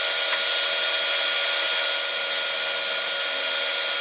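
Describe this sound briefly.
Electric scroll saw motor coming up to speed.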